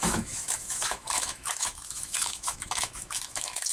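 Trading-card pack wrapper and cards handled in the hands: a run of crinkling and rustling, many short crackles close together.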